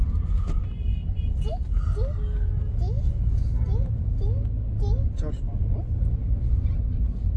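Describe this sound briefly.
Steady low rumble of a moving car heard from inside the cabin.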